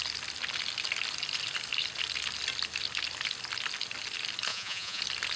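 Pieces of sun-dried field rat sizzling and crackling in hot oil in a frying pan, turned with chopsticks, with a couple of sharp clicks.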